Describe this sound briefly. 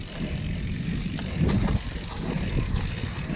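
Mountain bike ridden over a rough forest trail: a rumble of tyres on dirt, with the frame and chain rattling in irregular knocks over the bumps.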